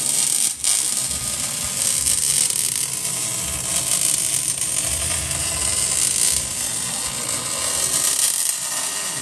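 Welding arc crackling and sizzling steadily as a steel transfer-case wrap is welded onto a truck frame, with a brief break about half a second in.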